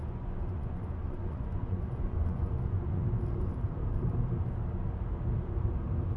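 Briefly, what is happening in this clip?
A car driving at a steady speed on an open road: a steady low rumble of tyre and engine noise.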